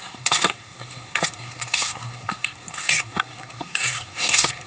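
A spoon mixing mutton pieces with yogurt and spice marinade in a stainless steel bowl: irregular clinks and scrapes against the bowl.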